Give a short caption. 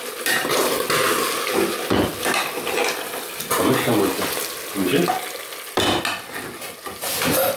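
Metal clanks and knocks of an aluminium pressure cooker's lid being handled and taken off.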